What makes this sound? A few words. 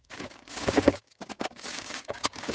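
plastic bag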